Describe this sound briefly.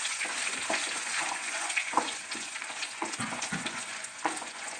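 Dried red chillies frying with fenugreek and split mustard seeds in hot sesame oil in a non-stick kadai: a steady sizzle, with frequent scrapes and clicks from a wooden spatula stirring them. The sizzle slowly fades.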